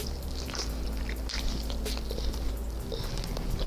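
A person biting into and chewing barbecued pork spare rib meat, with scattered short mouth clicks.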